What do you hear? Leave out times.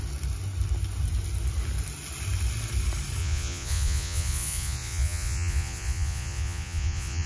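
Wind rumbling on the microphone.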